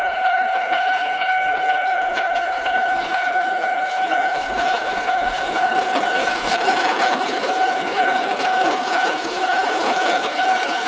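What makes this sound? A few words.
crossing bell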